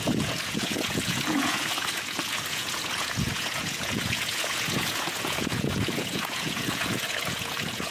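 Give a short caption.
Water splashing and trickling as a red plastic colander is dipped into shallow muddy water and lifted out full of small fish, draining through its holes into a plastic crate. A steady trickle of running water goes on underneath, with irregular splashes throughout.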